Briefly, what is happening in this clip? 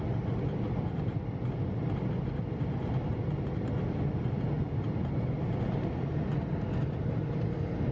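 Steady engine and airflow noise heard inside the cabin of a Boeing 777 airliner in flight on its descent, a loud, even low rumble with a faint steady hum above it.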